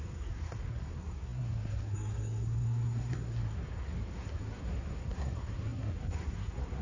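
Motorcycle being ridden: engine and road noise, with a steadier, louder engine tone about one and a half seconds in that holds for a couple of seconds.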